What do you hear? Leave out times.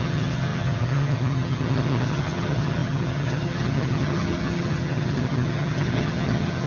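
Mower engine running steadily at a constant pitch while slashing long, overgrown grass.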